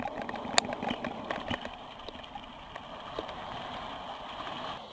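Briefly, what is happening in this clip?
Mountain bike riding over a gravel track and through dry fallen leaves, heard from a camera mounted on the bike: steady tyre noise with the bike rattling and knocking sharply over bumps.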